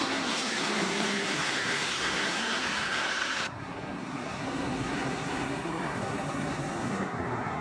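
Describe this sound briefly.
Jet airliners' engines passing low overhead on landing approach.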